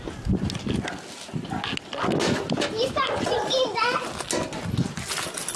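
Young children's high-pitched voices chattering and calling out as they play, with knocks and rubbing from the camera being handled.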